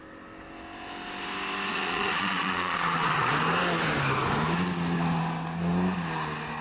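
Race car engine at high revs approaching and passing close by, growing louder over the first three seconds and loudest around three to four seconds in, its engine note dipping and rising again as it goes past.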